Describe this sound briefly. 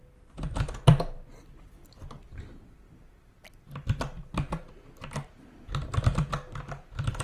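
Typing on a computer keyboard: two short bursts of keystrokes.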